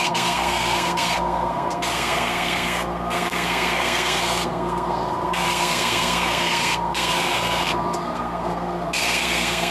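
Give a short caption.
Iwata HP-CS gravity-feed airbrush spraying paint in short passes.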